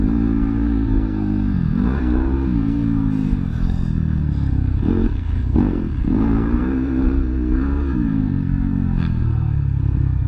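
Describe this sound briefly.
Motocross dirt bike engine heard from the rider's own helmet camera, its pitch climbing and dropping over and over as the rider accelerates hard, shifts gears and backs off into turns and jumps.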